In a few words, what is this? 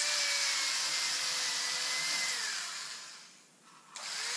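power tool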